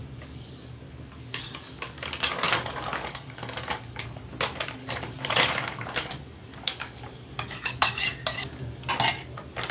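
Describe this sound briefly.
Metal spoon scraping and clinking against a steel mixing bowl while scooping out thick mayonnaise-based sauce, in irregular clusters of short scrapes and clicks.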